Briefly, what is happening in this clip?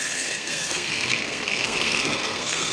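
Battery-operated TrackMaster toy engine running on plastic track: a steady whirring from its small motor and gears, with clattering wheels.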